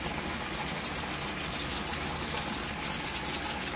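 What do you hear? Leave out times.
Shrimp cooking in a frying pan with a soft steady sizzle.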